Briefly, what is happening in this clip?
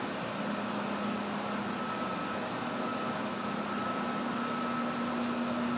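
Steam boiler plant running: a steady loud mechanical roar with a constant high whine and a lower hum that swells and fades.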